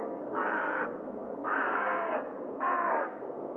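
A crow-like bird cawing repeatedly, about one call a second, over a steady low rush of background noise.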